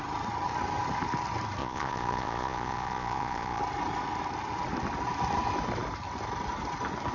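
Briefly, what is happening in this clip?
Royal Enfield Himalayan's single-cylinder engine running as the bike is ridden.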